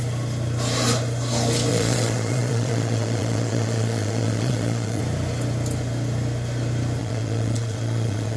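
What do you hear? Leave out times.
Electric horizontal slow (masticating) juicer running, its motor giving a steady low hum while produce is pressed down its feed chute.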